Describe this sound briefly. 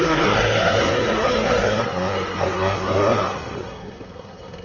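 Gas-powered backpack leaf blower revving up and down several times over the steady running of a leaf vacuum's engine.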